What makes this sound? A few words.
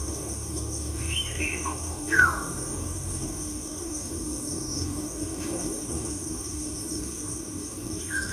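bird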